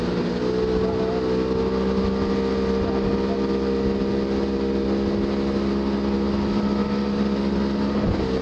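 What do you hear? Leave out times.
Motorboat engine running steadily at towing speed, pulling a kneeboarder, its pitch shifting slightly a few times as the revs change.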